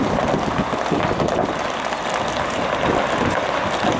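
Wind buffeting the microphone, a gusty rumble that rises and falls unevenly.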